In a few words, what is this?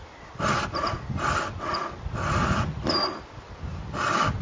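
hand saw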